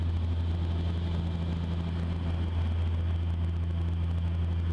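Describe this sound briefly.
Cabin noise of a de Havilland Canada DHC-6 Twin Otter in flight: the steady, loud drone of its two Pratt & Whitney Canada PT6A turboprop engines and propellers.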